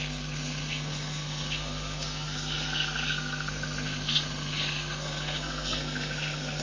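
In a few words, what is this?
birds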